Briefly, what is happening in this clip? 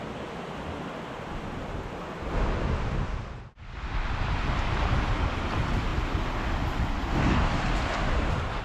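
Baltic Sea surf washing over a stony shore, with wind rumbling on the microphone.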